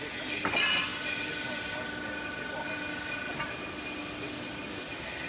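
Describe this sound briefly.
W28K-89 pipe bending machine at work.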